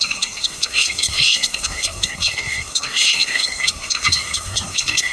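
African wild dogs twittering: a steady run of high-pitched, bird-like chirps and squeaks, with a few louder rising squeals about half a second in, past the halfway mark and near the end.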